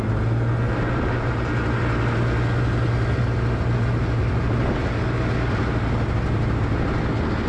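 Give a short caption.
Snowmobile engine running under way, a steady low drone whose pitch shifts in small steps as the throttle changes.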